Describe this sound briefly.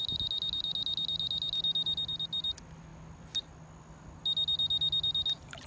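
Futaba radio transmitter beeping rapidly in two runs of high beeps.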